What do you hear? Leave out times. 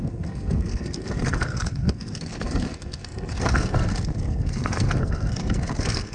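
Mountain bike descending a dry dirt singletrack: knobbly tyres crunching over dirt and loose stones, with the bike rattling and clattering over bumps.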